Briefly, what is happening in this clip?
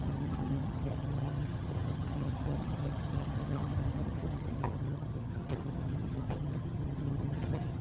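Heavy engines idling aboard a roll-on/roll-off ferry.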